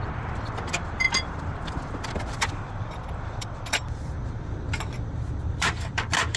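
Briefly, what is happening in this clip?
Metal clicks and clanks from a floor jack being worked under a car and jack stands being set, with a low steady rumble beneath.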